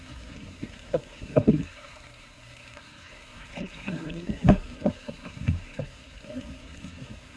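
White cardstock being folded along its score lines and creased with a bone folder on a craft mat: scattered soft thumps and paper rustles, the loudest about four and a half seconds in.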